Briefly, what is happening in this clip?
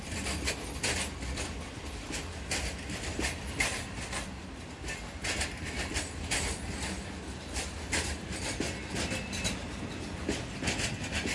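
A freight train of open coal wagons rolls past, its wheels clicking and clattering over the rail joints over a steady low rumble.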